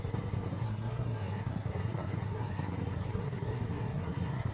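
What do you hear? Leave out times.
Adventure motorcycle engine running steadily, a low, even engine note that holds at the same pace throughout.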